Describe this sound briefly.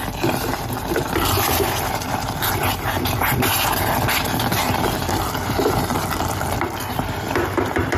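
Wooden spoon stirring quinoa and vegetables in a simmering stainless steel pot, over a steady bubbling hiss.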